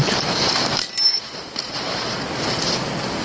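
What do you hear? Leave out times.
Irregular sharp wooden clicks and snaps from kindling being worked by hand and with a knife.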